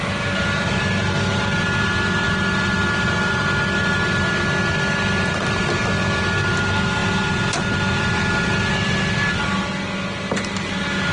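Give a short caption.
Laser engraver running.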